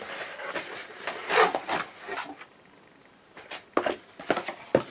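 Cardboard packaging being handled: flaps of a cardboard mailer box rubbing and scraping as it is opened, then several sharp clicks and knocks as the boxed item is handled, after a brief pause.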